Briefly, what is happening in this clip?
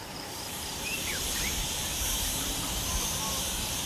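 Dusk wildlife ambience fading in from silence: a steady high chorus of insects trilling.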